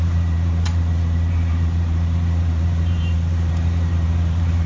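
A steady low hum, with a single sharp tap of a metal spatula against the iron griddle about a second in.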